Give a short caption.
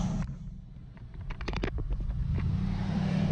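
Pickup truck driving, heard inside the cab: steady road and engine rumble.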